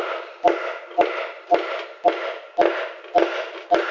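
Hammer striking a wooden board in a steady rhythm: eight sharp knocks, about two a second, each with a short rattling ring-out.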